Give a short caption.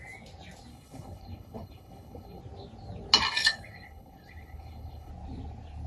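Small birds chirping on and off, over faint clicks and scrapes of a knife cleaning raw shrimp.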